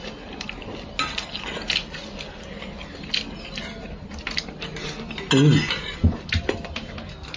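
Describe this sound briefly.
Metal spoon clinking and scraping against a stainless steel bowl during eating, in many irregular sharp clicks.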